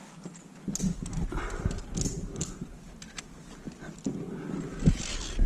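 Via ferrata climbing noises: irregular sharp clicks and knocks of lanyard carabiners and boots against iron rungs and rock, mixed with scraping and rustling. The loudest knocks come near the end.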